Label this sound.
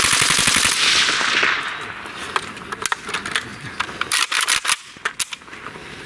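rifle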